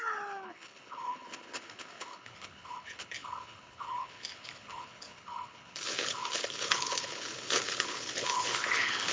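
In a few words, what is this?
cat, grilling meat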